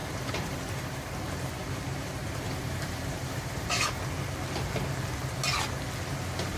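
Pechay stems and chayote sizzling in a wok as a spatula stirs them, with three short scrapes of the spatula against the pan.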